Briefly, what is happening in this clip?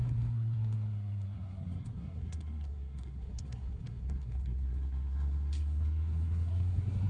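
Ford Fox-body Mustang's 5.0 V8 heard from inside the cabin while driving. The engine note climbs with the revs and drops sharply a few times at the gear changes. It pulls through the shifts smoothly without bucking now that its ECU has been rebuilt.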